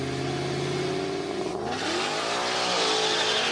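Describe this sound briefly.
Loud car engine running at steady revs.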